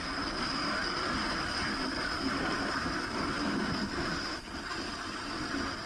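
Dog sled moving over snow: a steady rushing hiss of the runners sliding along the packed snow.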